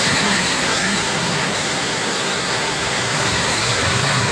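Steady rushing noise of travel along a road under shallow floodwater: water spray from tyres and air rush, with a low vehicle engine hum underneath.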